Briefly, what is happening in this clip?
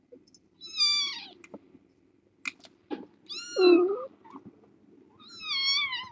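Kittens meowing over and over.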